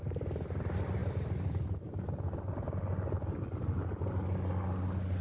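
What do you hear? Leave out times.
Helicopter flying past, its rotor giving a steady low throb.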